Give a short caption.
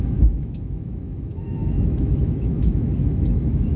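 Steady low rumble of engine and airflow noise inside an Airbus A321 cabin during the approach.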